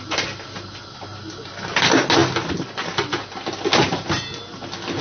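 Lamb chops being lifted out of their plastic supermarket tray: the tray and packaging rustle and clack, with a few sharp knocks, the loudest about two seconds in and again about four seconds in.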